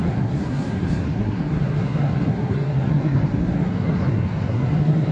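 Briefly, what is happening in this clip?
NS VIRMm double-deck electric train running steadily at speed, heard from inside the carriage as a continuous low rumble.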